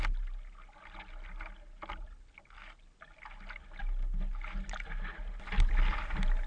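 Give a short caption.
Sea water sloshing and splashing against a surfboard as the surfer paddles, heard close up from a camera on the board's nose, over a steady low rumble.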